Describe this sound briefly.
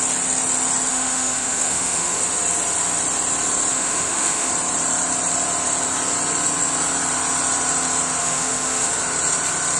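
Richpeace single-head computerized quilting machine running steadily, its sewing head stitching through a padded comforter as the gantry moves.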